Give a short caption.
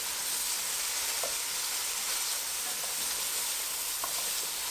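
Frozen broccoli sizzling in hot oil in a stainless steel pot, a steady hiss as the ice on it turns to steam. A wooden spoon stirring it, knocking against the pot now and then.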